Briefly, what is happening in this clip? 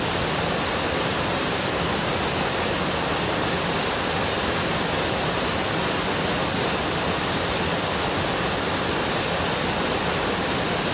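Steady, even rushing noise like surf or falling water, unchanging, with no tones or rhythm.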